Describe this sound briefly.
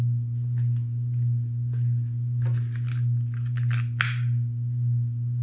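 A steady low hum with a slow waver runs throughout.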